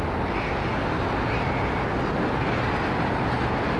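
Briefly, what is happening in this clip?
TU7A narrow-gauge diesel locomotive running light, its V12 diesel engine running at a steady drone as it approaches.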